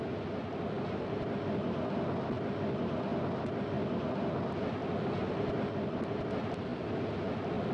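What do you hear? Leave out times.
Washington Metro electric train running, a steady rumble with a humming tone.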